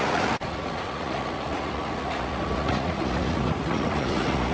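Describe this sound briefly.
Log flume ride: a steady rush of flowing water with a mechanical clatter from the ride.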